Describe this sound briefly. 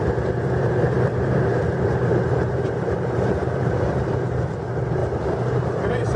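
A car running at highway cruising speed, heard from inside the cabin: a steady engine drone with road noise under it.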